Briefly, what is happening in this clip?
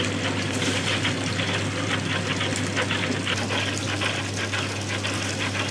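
Stainless-steel dough mixer running with a steady low hum as its arm churns rice-flour dough, while water is poured from a bucket into the bowl and splashes in.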